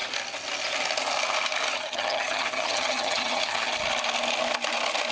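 Toy dump truck's wheels rolling over a concrete sidewalk as a child pushes it along, a steady rattling grind that gets louder about half a second in.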